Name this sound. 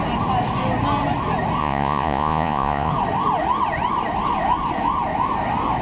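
siren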